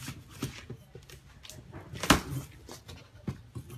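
Cardboard box flaps being pulled open by hand: a series of rustles and short knocks of the cardboard, the loudest a sharp crack about two seconds in.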